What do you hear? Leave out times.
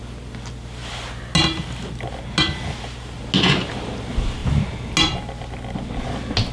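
Metal kitchen tongs clinking and tapping against a pot as kimchi-wrapped pork belly rolls are packed into it: a string of sharp, irregular clicks.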